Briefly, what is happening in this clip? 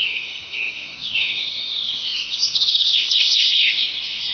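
A songbird singing.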